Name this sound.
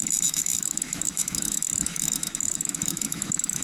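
fishing reel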